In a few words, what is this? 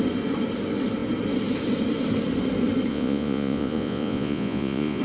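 gas burner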